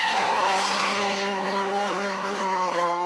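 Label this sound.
rally car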